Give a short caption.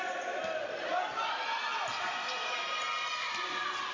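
Sounds of an indoor basketball game: a ball bouncing on the court with several sharp knocks, among overlapping shouting voices from players and spectators.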